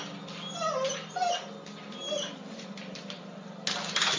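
A household pet giving a few short cries that glide in pitch, amid repeated knocks and clatter.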